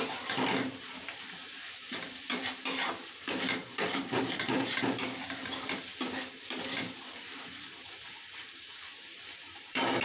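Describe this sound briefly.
A flat metal spatula scrapes and clinks irregularly against a metal kadhai as potatoes and peas are stirred, over a faint frying sizzle.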